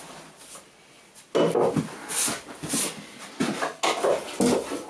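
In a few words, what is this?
hand plane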